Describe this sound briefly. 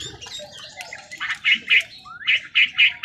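House crows calling while feeding.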